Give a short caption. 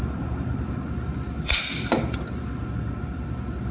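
Diagonal cutters snipping through the thin metal sprues of a cast star part.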